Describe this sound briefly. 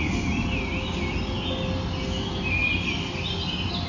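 Several songbirds singing and chirping at once, short warbling and trilling phrases overlapping throughout, over a steady low rumble.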